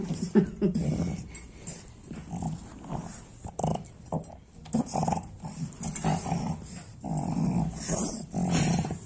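Pug growling in a string of short, irregular growls, with longer ones near the end, as it resists being wrapped up and held for ear cleaning.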